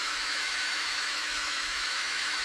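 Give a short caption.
Cordless drill spinning a honing tool inside an oiled steam locomotive cylinder bore.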